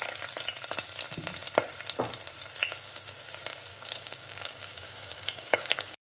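Thick curry sauce simmering in a pan, giving a faint sizzle with scattered small pops and crackles; it cuts off suddenly near the end.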